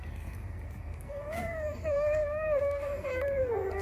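Baby's voice: one long, drawn-out whiny call, held fairly level for about two and a half seconds and dropping in pitch at the end.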